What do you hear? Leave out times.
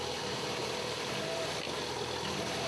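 Rally car engines idling steadily.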